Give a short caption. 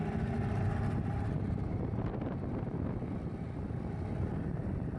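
Golfstream (Parsun) T8 8 hp two-stroke outboard motor running under way.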